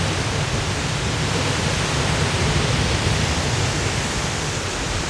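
Steady rushing of running water in a water garden, an even hiss with no breaks.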